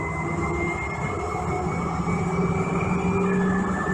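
Siemens S200 light rail car under way, heard from inside the passenger cabin: steady rumble of the running train with a high electric whine that slowly rises in pitch and drops back about three and a half seconds in.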